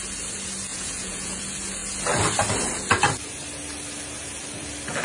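Vegetables sizzling and frying in a hot wok, a steady hiss, with two louder bursts of noise about two seconds in and again near the end.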